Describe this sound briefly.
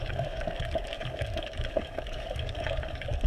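Muffled underwater ambience heard through a GoPro's waterproof housing.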